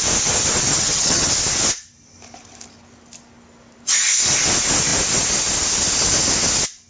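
DIY siphon soda blaster, a compressed-air blowgun drawing baking soda up a hose, blasting a motorcycle carburetor float bowl: two long, loud hissing blasts of about two and a half seconds each, with a short pause between. Each blast starts and stops abruptly.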